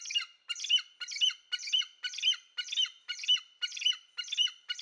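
Eagle calling: a steady series of short, high calls, about two a second.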